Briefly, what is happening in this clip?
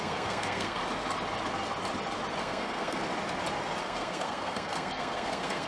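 DCC sound-fitted OO gauge model diesel locomotive and its wagons running on the track, growing louder as the train approaches.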